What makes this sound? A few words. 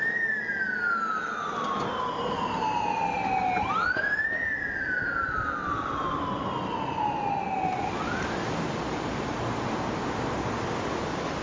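siren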